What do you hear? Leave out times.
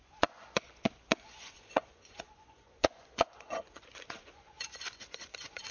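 Knife chopping and cutting a whole red fish on a wooden cutting board: irregular sharp knocks of the blade striking the board.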